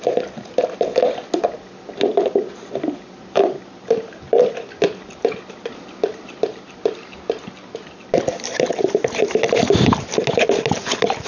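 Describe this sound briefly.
A bulldog licking and smacking at the inside of a plastic peanut butter jar.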